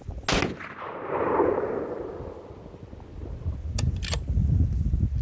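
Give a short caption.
A single shot from a 7mm Remington Magnum rifle.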